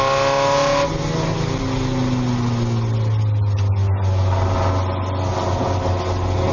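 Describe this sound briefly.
Spec Miata's four-cylinder engine heard from inside the cockpit, held in third gear while racing.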